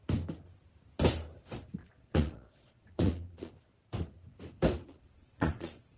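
A rubber party balloon being tapped upward with the fingers, giving about ten short hollow thumps at roughly one a second.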